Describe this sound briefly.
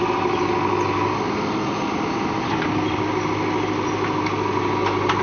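JCB 3DX backhoe loader's diesel engine running steadily under load while it works its arm and stabilizers to climb out of deep mud.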